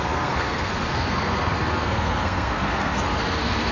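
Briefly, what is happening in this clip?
Steady road traffic noise, an even roar of passing cars that does not let up.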